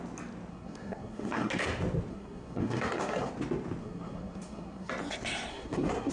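A cat scrambling and pouncing after a toy across the floor: several short bursts of rustling, scuffing and light knocks.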